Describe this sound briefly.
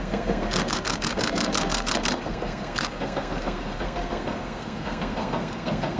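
A diesel railcar rumbling and rattling across a steel truss bridge.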